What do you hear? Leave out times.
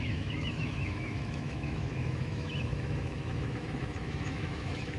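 Radio-controlled model boat running at speed across open water, its motor heard as a steady low hum with no change in pitch.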